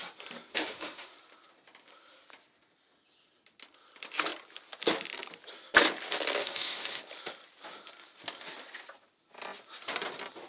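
Irregular crunching and rustling in bursts, with a pause about three seconds in and a single sharp knock about six seconds in.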